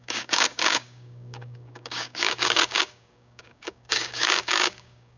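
Cordless drill driving the nuts tight on the throwing wheel's hub of a Jugs football machine. It runs in three short bursts of quick pulses, one per nut, about half a second in, in the middle and near the end.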